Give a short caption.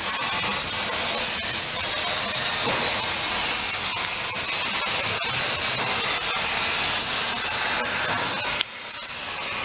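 Hypertherm plasma cutting torch on a CNC table cutting thin sheet metal: a loud, steady hiss of the arc and its air jet.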